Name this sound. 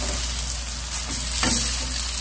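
frying food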